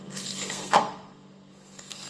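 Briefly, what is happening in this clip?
Steady low hum of kitchen equipment.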